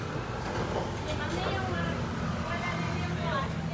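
Indistinct voices talking over a steady low engine hum from street traffic.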